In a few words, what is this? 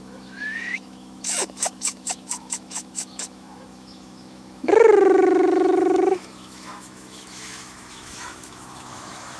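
animal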